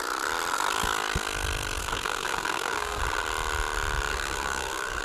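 Bicycle rear wheel turning with a homemade exhaust made from an energy-drink container: the spokes flapping against the fitted piece give a loud, steady, motorbike-like buzz that rises a little in pitch as the wheel gathers speed.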